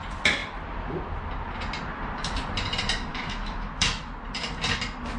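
Jack being worked into position under a car: a scatter of irregular metallic clicks and knocks over a low steady hum.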